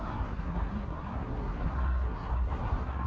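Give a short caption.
Steady city road traffic: cars driving through a multi-lane junction, a continuous rumble of engines and tyres that swells as a few vehicles pass close by.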